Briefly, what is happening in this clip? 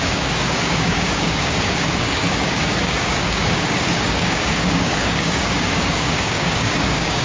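Heavy rain pouring onto wet asphalt pavement, a dense, steady hiss of splashing drops that holds even throughout.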